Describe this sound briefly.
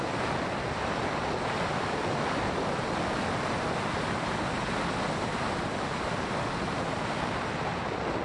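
Steady rushing wind noise on the microphone of a camera riding on a model glider in flight, with no motor tone.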